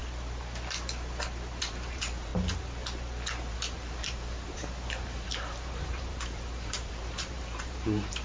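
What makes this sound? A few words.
chewing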